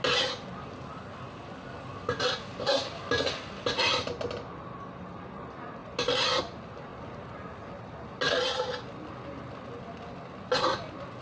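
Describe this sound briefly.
Metal spatula scraping and clacking against a wok while stirring okra and scooping it out onto a plate, in short irregular strikes.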